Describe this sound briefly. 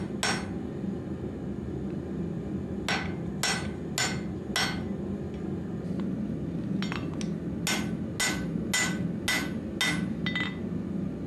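Hand hammer striking red-hot steel on an anvil, forging the blade and collar preform of a Finnish-style collared axe.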